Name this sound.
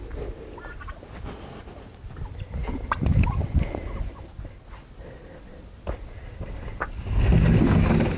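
bird seed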